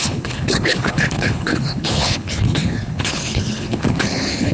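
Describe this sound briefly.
Camera handling and wind rumble as the camera is carried outdoors, with scattered sharp clicks and knocks.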